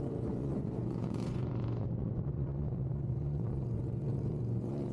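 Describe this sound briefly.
Motorcycle engine running on the move, its pitch rising and falling with the throttle.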